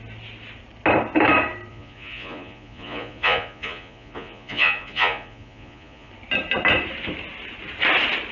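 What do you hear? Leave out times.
Ceramic plates and a spatula clattering against a frying pan and each other as scrambled eggs are dished up: irregular sharp clinks, each with a short ring.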